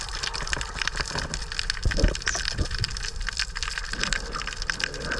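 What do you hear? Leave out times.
Underwater noise heard through a camera beneath the surface.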